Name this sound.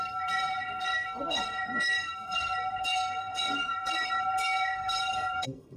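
bell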